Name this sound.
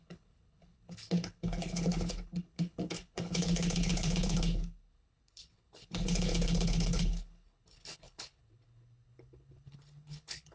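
hand plane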